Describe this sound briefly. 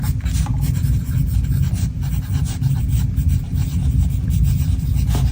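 A yellow wooden pencil writing on a workbook page: a run of faint, short scratching strokes as words are written out.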